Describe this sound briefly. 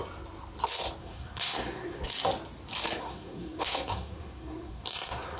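Hand socket ratchet clicking in short back-and-forth strokes as bolts are tightened, about eight strokes at an uneven pace.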